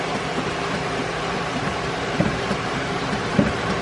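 Steady mechanical hum with a few held tones, like a running fan, with a few dull low knocks from about halfway in.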